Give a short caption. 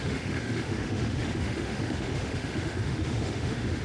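Freight train passing close.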